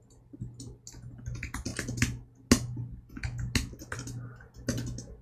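Computer keyboard typing: irregular key clicks in quick runs and pauses, with a low steady hum underneath.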